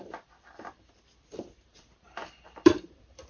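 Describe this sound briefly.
Scattered soft clicks and rustles as an Apple II floppy drive controller card and its ribbon cable are handled and fitted into the open computer's slots.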